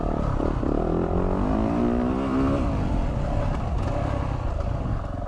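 2023 Yamaha YZ450F's 450 cc single-cylinder four-stroke dirt-bike engine on the trail, running on a retarded-ignition map that slows its rev build. It revs up under throttle from about a half to two and a half seconds in, then drops back to lower, varying revs.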